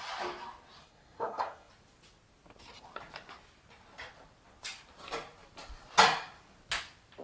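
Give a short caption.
Baked loaves being turned out of metal loaf tins.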